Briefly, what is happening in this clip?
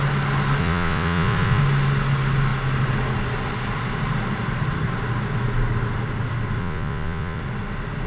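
Kawasaki Z1000SX's inline-four engine running under way, its pitch dropping and climbing again several times as the throttle is eased and opened through the bends. Wind and road noise rush steadily underneath.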